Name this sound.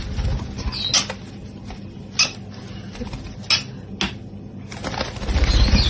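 lovebird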